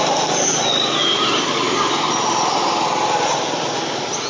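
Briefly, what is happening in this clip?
Motor vehicle going past.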